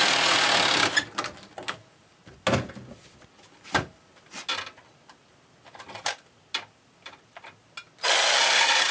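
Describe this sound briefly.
Reciprocating saw with a metal-cutting blade cutting through a perforated metal strip, in three runs.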